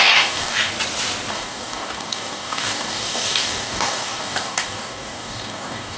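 A dish set down on a wooden floor with a clatter and a short scrape, then Ocicat kittens eating raw calf liver from it, with scattered small clicks.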